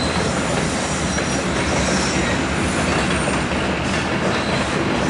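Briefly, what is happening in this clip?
A freight train's covered hopper cars rolling across a steel girder bridge: a steady, loud rumble with the clatter of wheels over the rails and a few faint high wheel squeals.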